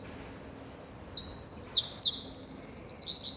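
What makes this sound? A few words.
songbird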